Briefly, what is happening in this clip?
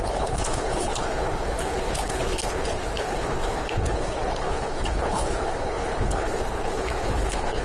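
Close-miked chewing of rice and vegetables, with scattered short clicks and squishes from fingers mixing rice on a plate and picking from a steel bowl.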